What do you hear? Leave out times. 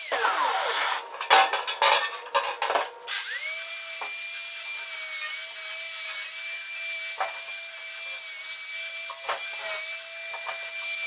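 Angle grinder with a flap disc grinding the edge of a steel plate: a steady whine over a loud grinding hiss.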